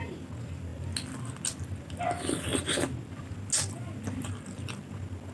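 Close-up eating sounds of a person chewing saucy chicken adobo and rice: wet chewing with a few sharp clicks and smacks, the loudest about three and a half seconds in, over a steady low hum.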